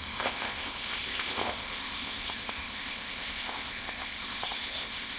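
Steady high-pitched chorus of night insects such as crickets, with a few faint clicks.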